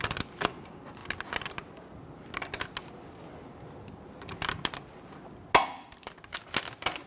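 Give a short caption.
Torque wrench ratchet clicking in several short runs as the front brake caliper bracket bolts are tightened to 170 ft-lb, with a few sharper metallic clacks.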